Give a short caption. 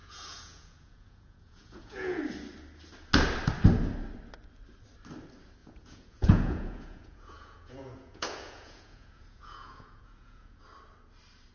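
A 125 kg strongman dumbbell being pressed overhead and dropped.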